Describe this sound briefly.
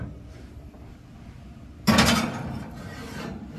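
Glass baking dish scraping on the metal oven rack as it is pushed into the oven.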